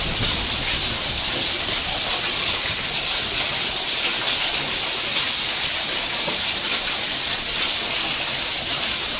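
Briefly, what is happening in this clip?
Heavy downpour of rain mixed with hail: a steady, dense hiss of drops and hailstones pelting the pool water and the ground, thick with tiny impacts.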